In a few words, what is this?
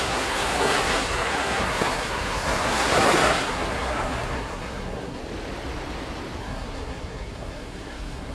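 ocean waves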